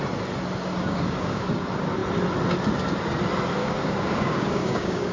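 Concrete mixer truck's diesel engine running steadily, a constant low hum under a broad noise of traffic.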